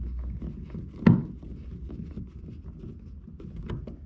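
Screwdriver turning the screws of a YakPower switch panel in a plastic kayak hull, snugging it down to compress the waterproofing gasket: small clicks and scrapes, with one sharp knock about a second in and a few lighter ones near the end.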